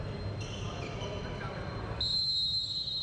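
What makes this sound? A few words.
whistle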